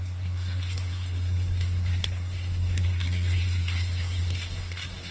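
Bacon sizzling and crackling in butter in a small titanium frying pan over a wood-burning stove, with many small pops throughout. A steady low hum lies under it.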